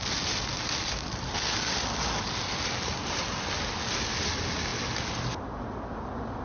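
Plastic protective covers being pulled off new car seats: crinkling and rustling with a few sharp clicks. The crinkling stops suddenly about five and a half seconds in, leaving only a quiet low rumble.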